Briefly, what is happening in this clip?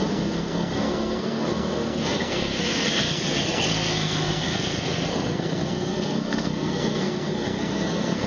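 Go-kart engine running under racing load, its revs rising and falling steadily through the laps.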